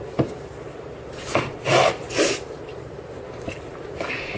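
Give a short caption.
Kitchen knife slicing raw potatoes on a plastic cutting board: a handful of separate cuts at uneven intervals, each a short scrape ending in a knock of the blade on the board.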